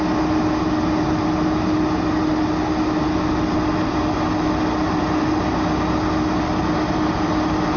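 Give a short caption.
Cabin noise of a Boeing 747-400 taxiing, its GE CF6-80C2 engines at idle: a steady drone with one low tone held throughout.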